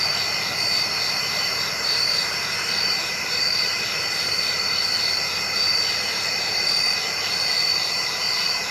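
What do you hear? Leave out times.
A night chorus of insects, a steady high-pitched trill with a slow, regular pulse.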